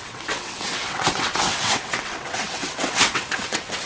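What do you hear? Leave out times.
Green rubber work gloves being pulled onto the hands: rubbery rustling and rubbing with scattered small snaps and clicks.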